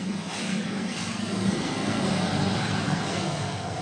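A steady low rumble with a hiss over it, swelling a little through the middle and easing toward the end, like a motor vehicle running nearby.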